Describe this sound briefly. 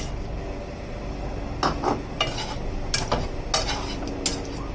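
Pork belly and shrimp sizzling in a frying pan as they are stir-fried with chopsticks.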